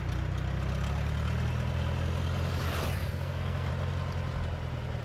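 Engine of a tracked rice-hauling machine running steadily as it carries a full load of rice sacks, easing off slightly near the end as it moves away. A brief hiss sounds about two and a half seconds in.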